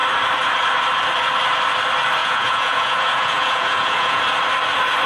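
Freight train cars rolling past, a steady rattling rumble of wheels on the rails that holds even throughout.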